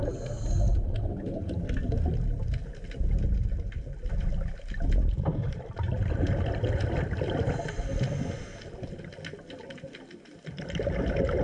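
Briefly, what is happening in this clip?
Scuba diver breathing through a regulator, heard underwater.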